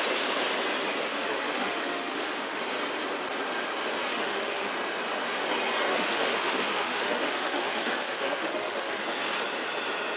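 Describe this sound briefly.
Double-stack intermodal well cars of a freight train rolling past: a steady, loud rush of steel wheels on rail, with scattered clicks as the wheels cross rail joints.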